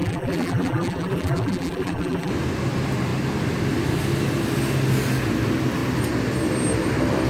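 Steady street traffic: vehicle engines running in a continuous low hum, with one engine's tone growing more prominent near the end.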